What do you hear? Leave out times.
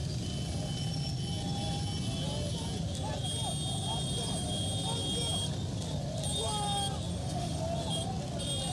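Many motorcycle engines running together in a packed street procession, a continuous low rumble.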